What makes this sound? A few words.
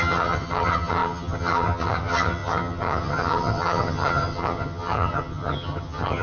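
goose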